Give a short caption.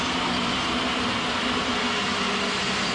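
Steady hissing noise of shop machinery running, with a few faint low hums.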